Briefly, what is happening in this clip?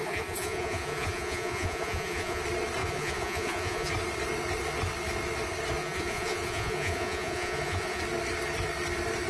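KitchenAid Artisan stand mixer running steadily with its wire whisk beating a thick cream mixture.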